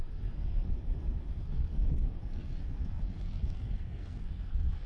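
Zenith CH750 Cruzer light aircraft's Viking 130 engine and propeller running as the plane makes its takeoff run toward the microphone, heard under heavy wind buffeting on the microphone.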